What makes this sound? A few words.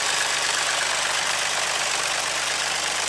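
tractor engine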